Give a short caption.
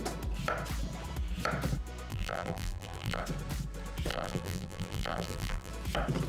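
Kitchen knife slicing white cucumbers into thick rounds on a wooden cutting board.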